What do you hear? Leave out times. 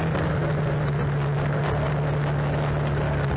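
Outboard engine of a tunnel-hull race boat running hard at racing speed, with wind and water rushing past.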